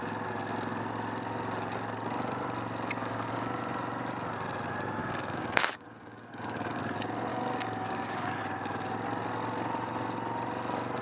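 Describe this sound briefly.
ATV engine running steadily while riding, with several sharp knocks.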